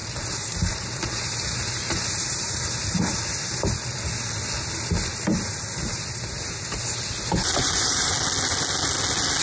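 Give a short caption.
Chopped tomatoes and onions sizzling in oil in a nonstick pan, with a wooden spatula stirring and knocking against the pan now and then.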